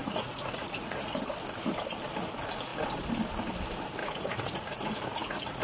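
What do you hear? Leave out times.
Rain falling steadily outside an open window: a constant hiss with many small patters and drip ticks throughout.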